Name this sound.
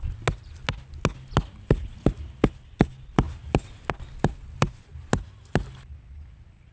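hoe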